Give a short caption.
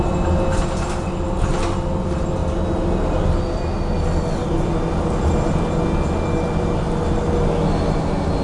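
A MAZ-107 city bus under way, heard from inside the cabin.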